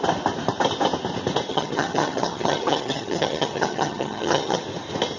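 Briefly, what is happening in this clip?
Red LHB passenger coaches running past at speed, their wheels clattering rapidly over the rail joints in a steady clickety-clack.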